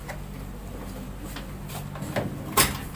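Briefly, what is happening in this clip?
Handling noises.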